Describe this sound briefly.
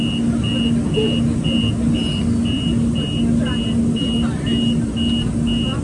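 Muni Metro Siemens S200 light-rail train pulling into an underground station.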